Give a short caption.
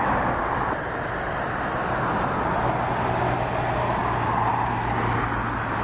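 Aircraft engines running at an airport.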